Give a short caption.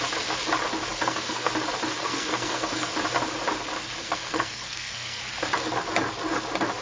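Food sizzling in oil in a frying pan, with louder, busier spells where it is being stirred or tossed.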